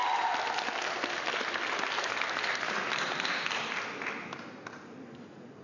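Audience applauding, the clapping dying away over the last two seconds.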